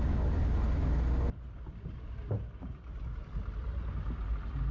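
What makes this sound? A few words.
engine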